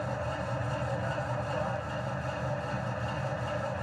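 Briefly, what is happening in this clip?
Modern marble saw running steadily as it cuts a marble block into slabs, water running over the cut; an even machine hum. Faint voices are heard in the background.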